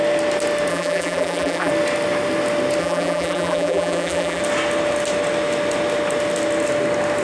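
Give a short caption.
Aluminothermic (thermite) rail weld burning in a multi-use crucible and running into the rail-joint mould: a steady rushing hiss full of small crackles and spits.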